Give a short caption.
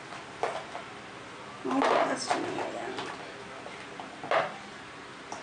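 Rummaging through a box of small skincare sample jars, tubes and packets: scattered clicks and clatters of small containers knocking together.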